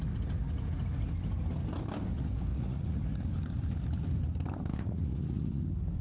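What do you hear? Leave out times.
Engines of many large cruiser motorcycles rumbling at low revs as they roll slowly past in a line, with a few brief knocks or clicks.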